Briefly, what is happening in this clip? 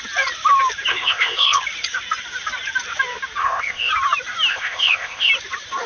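A flock of chickens clucking, with many short calls overlapping throughout.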